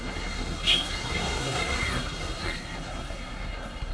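Street traffic: vehicle engines running with a steady low rumble, and a short hiss about a second in.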